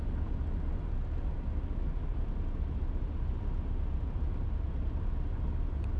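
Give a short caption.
Steady road noise inside a car driving at highway speed: a continuous low rumble of tyres and engine, with no distinct events.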